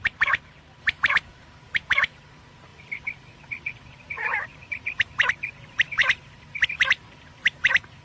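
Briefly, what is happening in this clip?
Quail (batair) calling over and over.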